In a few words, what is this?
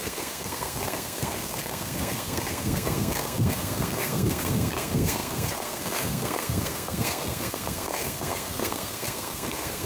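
horse hooves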